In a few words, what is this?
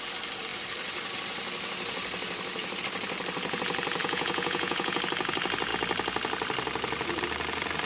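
stepper motor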